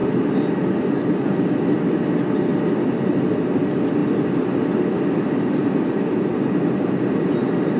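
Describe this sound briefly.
Steady cabin noise inside an easyJet Airbus A320 in flight, heard from a window seat over the wing: the even rush of engines and airflow, deep and unbroken, with a faint steady hum on top.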